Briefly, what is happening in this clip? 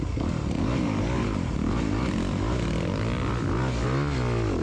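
Off-road motorcycle engine running hard, its pitch rising and falling again and again as the throttle is worked on and off, with a noisy rush and clatter over it.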